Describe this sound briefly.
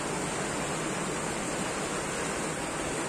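Heavy Kalbaishakhi (nor'wester) downpour pouring steadily onto a road, an even, unbroken hiss of rain.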